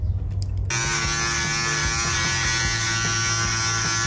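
Electric shaver buzzing steadily while shaving a man's face, starting abruptly about a second in.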